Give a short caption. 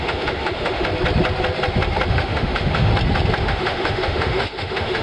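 Yanmar two-wheel hand tractor's single-cylinder diesel engine running steadily, its firing pulses coming as a rapid even beat.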